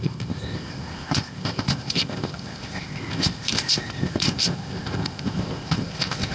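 A run of about nine sharp, irregular clicks and clacks from hand tools working on a circuit board while old tact switches are being desoldered.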